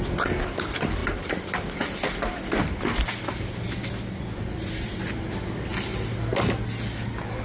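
Footsteps on a stone garden path: a quick run of crisp steps for the first three and a half seconds. A single louder knock follows about six and a half seconds in.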